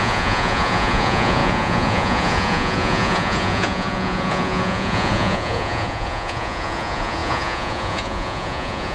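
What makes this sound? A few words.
tractor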